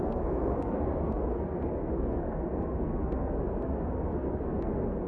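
A steady rushing noise with faint, regular ticks about twice a second.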